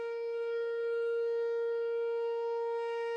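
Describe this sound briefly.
Pole-mounted civil defense warning siren sounding its monthly test: one steady held tone that swells and fades slowly in loudness, without rising or falling in pitch.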